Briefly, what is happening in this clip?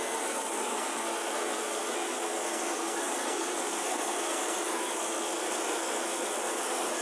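Wood-Mizer LT10 portable bandsaw mill running steadily as its band blade saws the first cut down a hemlock log.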